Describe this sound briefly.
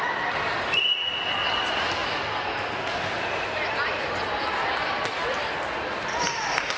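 Indoor volleyball rally in a large gym.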